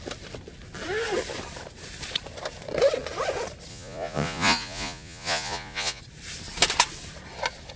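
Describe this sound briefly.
Camping gear being handled: a zipper, with stainless-steel containers and cookware clinking, knocking and scraping in irregular, scattered clicks.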